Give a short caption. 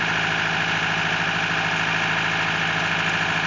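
Escorts Powertrac 4455 tractor's diesel engine running steadily at a constant note.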